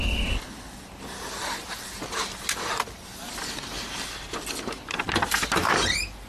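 Night ambience of a steady high insect trill over a low rumble, cutting off after about a second. Then a quiet room with a sharp click about two and a half seconds in and a brief rising, scraping sound of movement about five and a half seconds in.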